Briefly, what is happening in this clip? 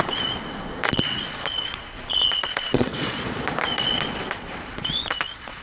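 Consumer fireworks cake firing aerial shots, a rapid series of sharp bangs and pops with short whistles between them.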